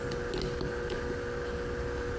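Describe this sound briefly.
Lock picking: a steel hook pick working the pins of a FarmerFreak six-pin mortise cylinder under a tension wrench, giving scattered small metallic clicks.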